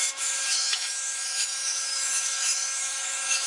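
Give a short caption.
Electric power tool running steadily while it cuts or sands pine wood.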